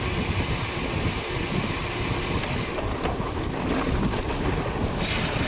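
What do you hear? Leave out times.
Wind noise buffeting the microphone of a camera mounted on a moving mountain bike, a steady low rumble with the rattle of the bike riding over a dirt trail.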